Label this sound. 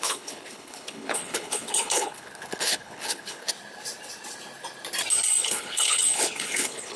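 power drill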